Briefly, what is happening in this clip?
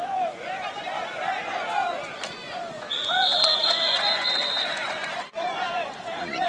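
Many voices of spectators and sideline players shouting and calling over each other at a high school football game.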